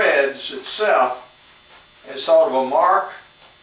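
A man's voice speaking indistinctly in two short phrases, one at the start and one near the middle; no other sound stands out.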